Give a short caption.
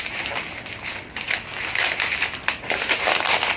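Sheets of patterned wrapping paper rustling and crinkling as hands fold and gather them around a bouquet's stems, in uneven bursts.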